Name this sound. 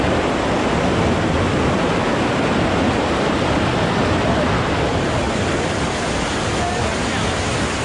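river rapids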